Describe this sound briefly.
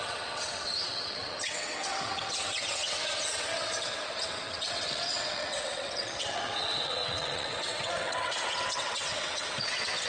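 Basketball game sounds in a large gymnasium: a ball bouncing on the hardwood court, with players and spectators calling out, all echoing in the hall. A few brief high-pitched tones come and go.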